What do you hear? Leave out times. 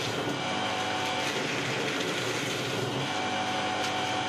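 Heavy-duty EBA 5141 P5-security micro-cut paper shredder running under load, chewing through stacks of paper fed in one after another.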